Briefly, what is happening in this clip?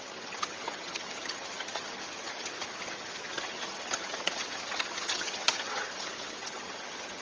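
Snow melting off sunlit conifer branches.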